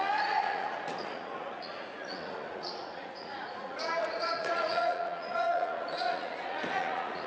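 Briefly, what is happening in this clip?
A basketball being dribbled and bounced on a hardwood gym floor during game play, under continuous shouting and chatter from spectators and players in a large, echoing gym.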